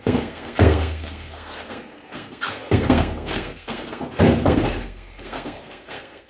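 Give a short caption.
Boxing gloves thudding as punches land in heavyweight sparring.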